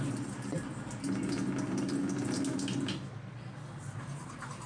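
Water running from a sink faucet, shut off about three seconds in, with one sharp knock about a second in.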